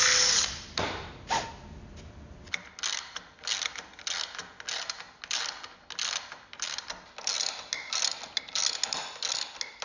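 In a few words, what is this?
drill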